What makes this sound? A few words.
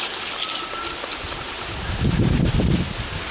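leaf litter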